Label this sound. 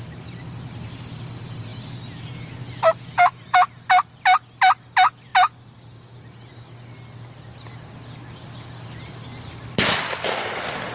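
turkey, shotgun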